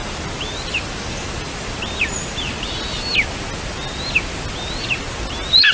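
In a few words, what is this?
eagle chick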